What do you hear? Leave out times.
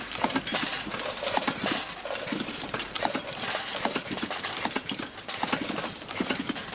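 Factory clatter of small bench assembly presses working on steel concealed hinges, with metal hinge parts clinking as they are handled and dropped onto piles: a dense run of irregular clicks and clanks over a steady machine hum.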